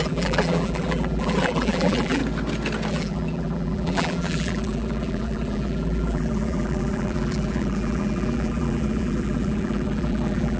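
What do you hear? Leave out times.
Kubota tractor's diesel engine running steadily while its backhoe bucket pushes down on pond ice.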